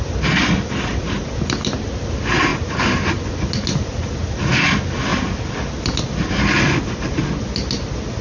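Computer mouse button clicked about five times, each click a quick press-and-release pair, with soft breathy swishes in between; quiet.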